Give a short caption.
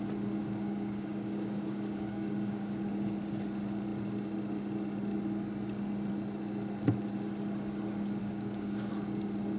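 A steady low hum made of a few held tones.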